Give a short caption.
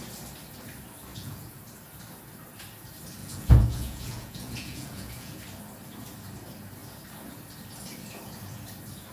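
Shower water spraying from a showerhead: a steady, shifting hiss.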